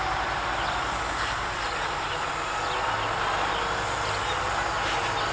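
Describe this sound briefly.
Claas Axion 960 tractor's six-cylinder diesel engine running steadily under heavy load while pulling an eight-furrow plough, with the rushing scrape of soil being turned over.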